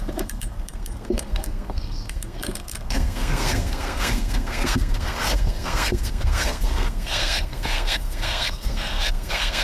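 Light clicks and clinks, then from about three seconds in a run of rhythmic rubbing or scraping strokes, about two to three a second.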